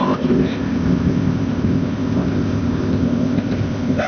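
Car engine running steadily, a loud, even low hum with no revving, with faint voices near the start.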